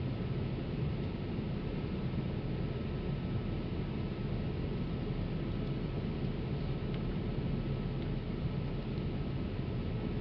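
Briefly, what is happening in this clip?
Steady cabin noise of a Boeing 787 Dreamliner in cruise: an even rush of airflow and engine noise, heaviest in the low end, with a faint steady whine over it.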